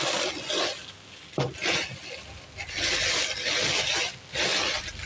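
Thin clear plastic bag crinkling and rustling in patches as hands rummage through the costume jewellery inside it, with one sharp metal clink about a second in.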